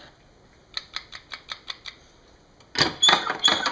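Gaggia Classic's chrome-plated brass portafilter being tapped to settle and level the ground coffee in its basket. A run of light, quick ticks comes about a second in, then louder ringing metal knocks, about three a second, from about three seconds in.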